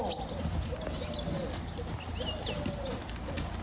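Birds calling: low cooing notes repeated about once a second, with thin high chirps from smaller birds over them.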